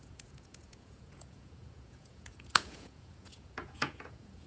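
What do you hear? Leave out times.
Scattered sharp clicks and taps from a small plastic flip-lid cosmetic container and a plastic spatula being handled.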